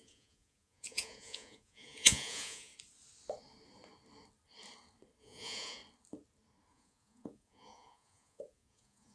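A man puffing on a tobacco pipe while lighting it with a lift-arm butane pipe lighter: a run of short, faint breathy draws about a second apart, with small lip pops between them. A single sharp click of the lighter comes a little under two and a half seconds in.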